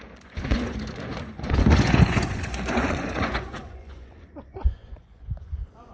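Mountain bike rolling down a bare rock slab and passing close by: knobby tyres on rock, loudest about two seconds in, then fading away, with a few faint clicks near the end.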